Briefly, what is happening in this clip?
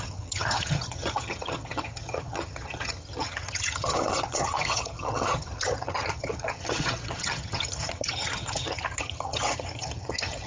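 Close-miked chewing, biting and crunching of food, with many short sharp clicks and crackles.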